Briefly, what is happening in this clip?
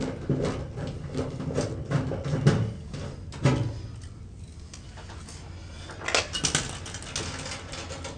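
Irregular metallic clicks, clinks and rattles of hand tools and parts in a sheet-metal fluorescent light fixture as the ballast is unfastened with a quarter-inch nut driver and its wires are handled.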